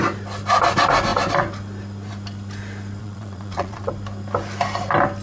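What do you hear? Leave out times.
Kitchen knife scraping and cutting along a vanilla pod on a wooden chopping board. It comes in short rasping strokes.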